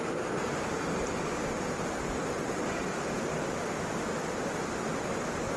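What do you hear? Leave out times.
A waterfall rushing steadily, an unbroken wash of water noise.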